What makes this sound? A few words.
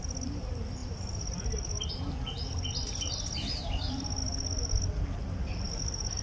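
insect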